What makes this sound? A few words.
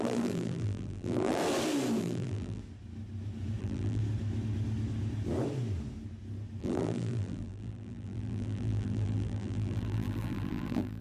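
motorcycle exhaust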